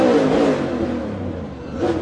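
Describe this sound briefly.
NASCAR Cup car's V8 heard from inside the cockpit, running at part throttle on the lap after the checkered flag, its pitch drifting slowly.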